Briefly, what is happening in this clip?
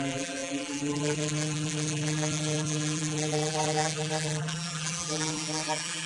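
Portable fire pump's engine running hard at high, steady revs.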